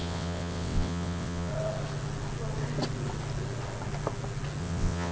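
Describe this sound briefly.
Steady low electrical hum and hiss of the recording setup.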